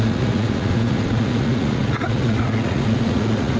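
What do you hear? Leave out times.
A goods truck's diesel engine running steadily under way, heard from inside the cab, with tyre and road noise.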